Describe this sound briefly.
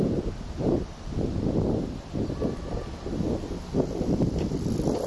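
Road traffic on a city street, a steady low rumble of passing cars.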